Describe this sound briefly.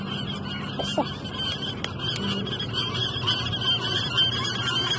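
A large flock of geese honking.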